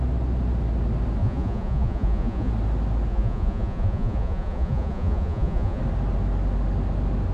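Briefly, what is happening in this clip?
Waiex light aircraft's piston engine and propeller droning steadily in flight, heard from inside the cockpit, with a deep, even rumble and rushing air.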